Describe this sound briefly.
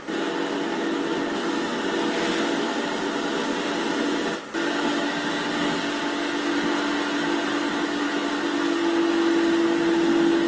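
Honda BF15 outboard motor running steadily with a whine, recorded on Super 8 sound film.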